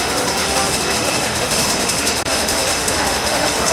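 Footsteps of a large pack of marathon runners on asphalt, a steady mass of footfalls, with indistinct voices from runners and spectators mixed in.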